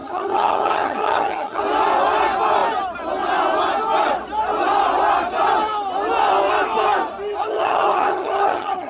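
A crowd of people shouting and yelling over one another, loud and continuous, with no steady chant rhythm.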